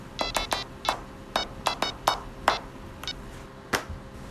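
Mobile phone keypad beeping as a number is dialled: a dozen or so short, high beeps at an uneven pace, thinning out after about three seconds.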